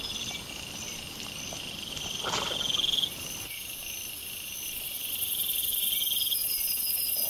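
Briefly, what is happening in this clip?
Night chorus of insects chirping, high and steady.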